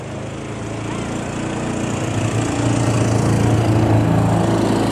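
An engine running at a steady pitch, growing louder to a peak about four seconds in and then easing off.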